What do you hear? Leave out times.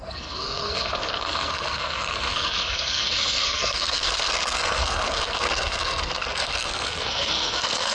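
Electric ducted fan of an FMS F-35 Lightning V2 64 mm RC jet running on the ground while the jet taxis.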